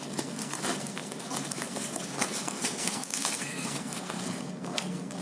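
Scissors cutting open a plastic courier mailer: a run of irregular sharp snips and clicks.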